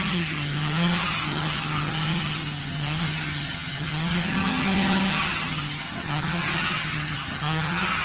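A small engine running and revving up and down over and over, its pitch rising and falling in repeated swells.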